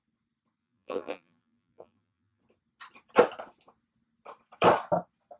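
A dog barking in short, separate barks, starting about a second in and recurring several times.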